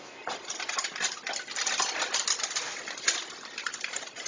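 Aluminium foil crinkling and rustling in quick irregular crackles as a foil papillote is handled and unfolded.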